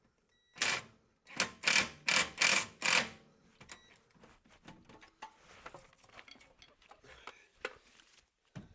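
Ryobi cordless impact tool hammering in a quick series of five or six short bursts, then a single burst later on, snugging the MGB's front suspension bolts into position before final torquing. Light clinks of tools and parts being handled between the bursts.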